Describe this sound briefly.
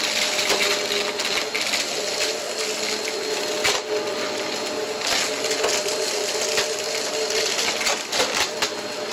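Vacuum cleaner running steadily over a rug, with irregular crunching clicks of dry dirt being sucked up into the nozzle.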